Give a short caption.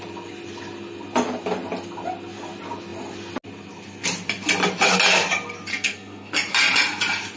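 Irregular metallic clanks and scrapes of a pressure cooker's lid and body being handled: the lid fitted on, the cooker moved about, and the lid taken off again.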